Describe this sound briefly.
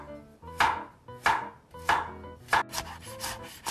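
Kitchen knife slicing cucumber and carrot on a wooden cutting board.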